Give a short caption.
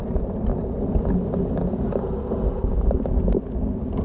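Wind buffeting the bike-mounted camera's microphone, over the rumble of a road bike's tyres rolling along a path.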